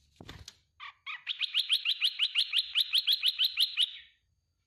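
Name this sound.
bulbul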